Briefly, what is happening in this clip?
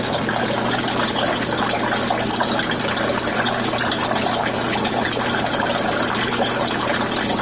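Steady running and splashing of water from a plaster model's waterfall, with a low steady hum underneath.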